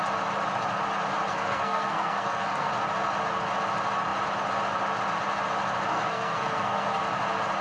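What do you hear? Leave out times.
Edgwick metal lathe running steadily, its motor and gear train giving a constant hum with a few steady tones.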